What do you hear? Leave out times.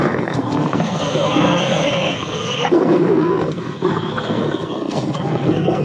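Several lions snarling and growling over one another without pause, in rough overlapping surges, as the pride squabbles over a small warthog kill dug from its burrow.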